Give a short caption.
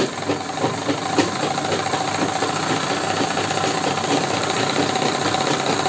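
Sewing machine stitching the folded-in hem of a salwar leg.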